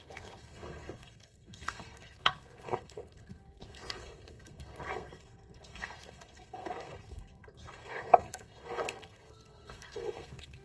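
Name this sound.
hand mixing meat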